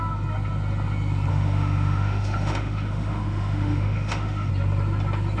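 JCB backhoe loader's diesel engine running steadily as the digging arm works, with a few sharp knocks from the arm and bucket about halfway through and near the end.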